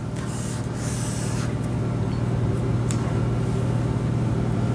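Steady low hum, with soft rustles of legal-pad sheets being shifted by hand during the first two seconds and a single light click about three seconds in.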